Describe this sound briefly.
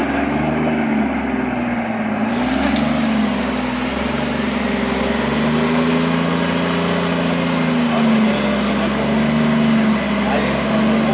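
An off-road 4x4's engine running under load.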